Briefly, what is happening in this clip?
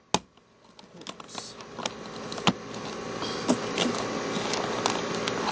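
Air-conditioning condenser unit running with a steady hum, over scattered clicks and scrapes as a plastic pop-in electrical box is worked into a hole in siding.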